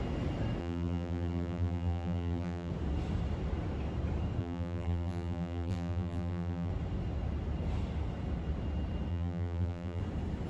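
Steady industrial machinery noise in a plastics factory: a loud, even low rumble with a hiss over it and a few faint clicks.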